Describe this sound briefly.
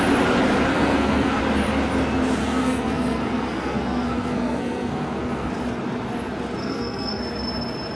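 A heavy vehicle running close by with a steady low hum.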